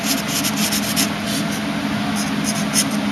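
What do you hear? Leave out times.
Graphite pencil scratching on paper in runs of short sketching strokes, with pauses between the runs, over a steady low hum.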